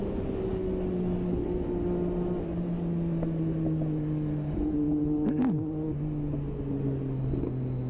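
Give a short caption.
Motorcycle engine on the move, its pitch rising and falling with the throttle and jumping in steps at gear changes.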